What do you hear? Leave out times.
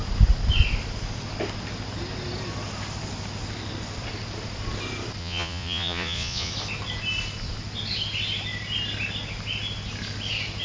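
Birds chirping in scattered bursts over a steady high insect buzz.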